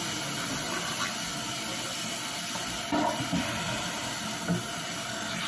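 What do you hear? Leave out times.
Bathroom tap running steadily into the sink during tooth-brushing, with a few sharp knocks.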